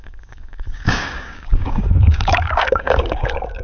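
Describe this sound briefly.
Water splashing and sloshing in irregular bursts.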